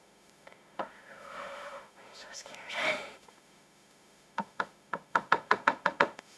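A small glitter container tapped repeatedly at the neck of a plastic water bottle to shake glitter in: a quick run of light taps, about six a second, a little past halfway, with a few more taps near the end. Before it, a soft whispered sound.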